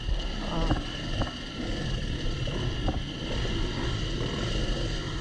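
Dirt bike engine running at low revs while crawling over rocky trail, with a few short knocks as the wheels and suspension hit the rocks.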